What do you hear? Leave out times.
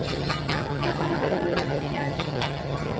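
Sliced vegetables sizzling on a steel teppanyaki griddle.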